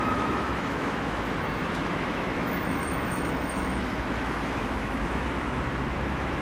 Kiryat Ono, Israel - Street, after noon, traffic